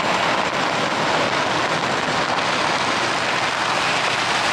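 Toyota Hilux pickup driving on a dirt road: a steady rushing hiss of tyres on loose dirt, with no clear engine note.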